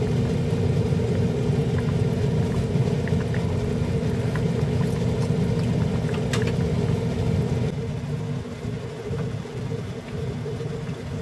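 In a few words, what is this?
fan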